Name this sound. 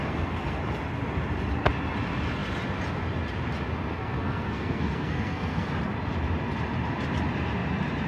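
freight train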